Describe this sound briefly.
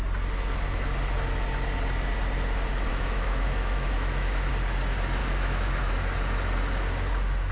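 Semi-truck diesel engine running steadily at low speed, heard from inside the cab as the tractor-trailer is maneuvered.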